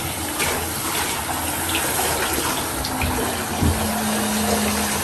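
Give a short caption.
Handheld shower head spraying water steadily onto a wet dog's coat and into a bathtub.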